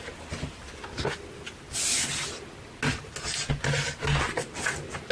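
Sheet of cardstock being handled and laid onto a plastic scoring board: a soft paper slide about two seconds in, then several sharp clicks and light taps as the card and scoring stylus are set in place.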